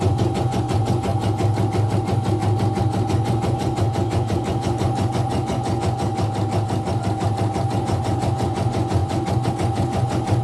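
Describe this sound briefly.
CNY portable embroidery machine stitching a design: a fast, even rhythm of needle strokes over a steady motor hum. It has been serviced for running stiff and rattling, with the belt to its motor replaced, and now runs without trouble.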